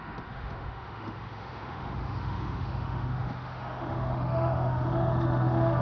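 Car engine and road noise, with a steady engine hum that grows louder a little past halfway.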